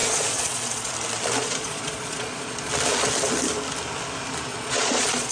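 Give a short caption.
Upright vacuum cleaner running over a shag rug and sucking up a dry mix of grit, glitter, sequins and beads. The debris crunches and rattles through the nozzle over the steady motor, growing louder in surges each time the head is pushed into the pile.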